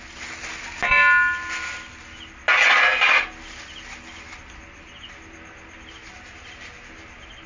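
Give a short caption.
Stainless steel dish tray knocking against a stainless steel mixing bowl.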